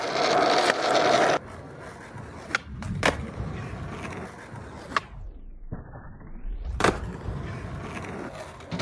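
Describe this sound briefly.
Skateboard wheels rolling on tarmac, with several sharp clacks of the board's tail popping and the board landing.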